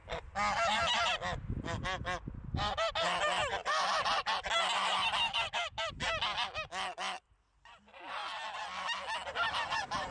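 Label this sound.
goose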